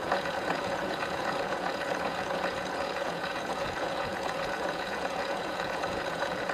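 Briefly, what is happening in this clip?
Steady mechanical whir of a road bicycle's chain and drivetrain under pedalling, carried through the camera mount.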